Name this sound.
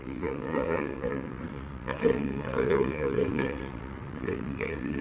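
lion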